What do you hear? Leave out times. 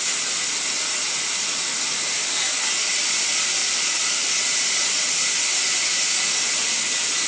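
Vertical band saw cutting lengthwise through a sal-wood plank, the blade in the timber giving a steady, loud, high-pitched noise.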